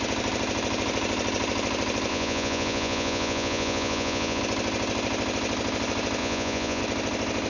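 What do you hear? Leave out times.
Engine of a long wooden river boat running steadily under way, with a rapid, even beat and no change in speed.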